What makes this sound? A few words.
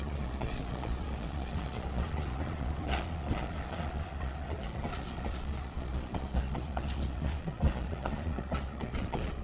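diesel locomotive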